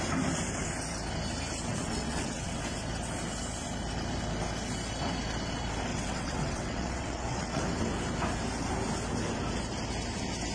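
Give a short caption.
Heavy diesel machinery running steadily, with a few sharp knocks.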